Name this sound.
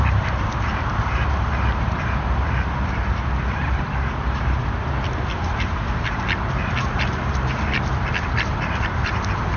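duck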